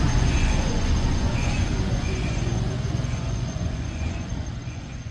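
Honda Mobilio pulling away and driving off: a steady engine and tyre noise that grows gradually fainter as the car recedes.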